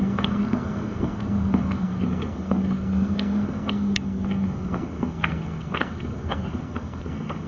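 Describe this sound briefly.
Close-up mouth sounds of a person eating spicy ramen and rice cakes: wet chewing with irregular lip smacks and small clicks.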